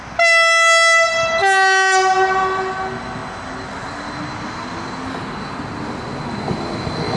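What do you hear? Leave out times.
Two short blasts of a VIAS Stadler FLIRT electric train's horn.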